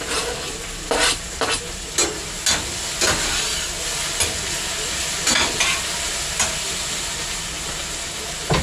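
Chopped onion, peppers, tomato and garlic sizzling steadily in hot oil in a stainless steel pan, with a spoon knocking and scraping against the pan about ten times at uneven intervals as the vegetables are stirred. The loudest knock comes a little past halfway.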